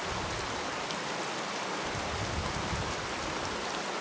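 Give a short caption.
Wind buffeting the microphone: a steady loud rushing hiss that starts abruptly.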